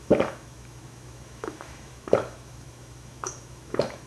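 Gulping from a mug: three loud swallows about two seconds apart, each with a fainter sound just before it.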